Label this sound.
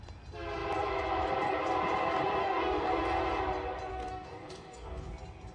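train horn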